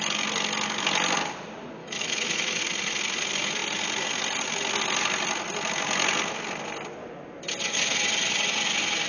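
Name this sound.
wood lathe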